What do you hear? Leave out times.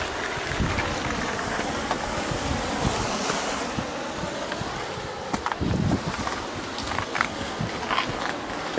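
Mountain bike ridden fast over a dirt and stony singletrack: steady rushing noise of tyres and air, with frequent sharp clicks and rattles from the bike jolting over stones and ruts.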